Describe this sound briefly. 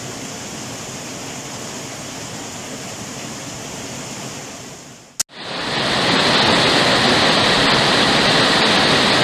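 Steady rain falling, heard as an even hiss in three takes through different microphones, a phone's built-in mic and a BOYA BY-MM1 cardioid mic. Each take cuts off abruptly.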